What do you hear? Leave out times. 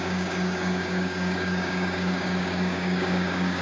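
Walker MD mower's Kubota D722 three-cylinder diesel engine running steadily under load while it drives a front broom attachment sweeping concrete, with a low, evenly pulsing hum.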